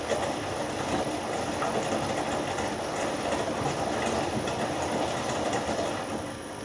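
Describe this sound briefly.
Hoover Dynamic Next front-loading washing machine in its main wash, the drum turning and tumbling wet laundry.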